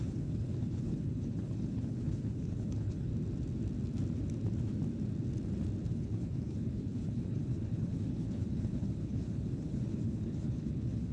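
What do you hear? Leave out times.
Boeing 737-800's jet engines at takeoff power heard from inside the cabin: a steady, loud low rumble through the takeoff roll, liftoff and initial climb.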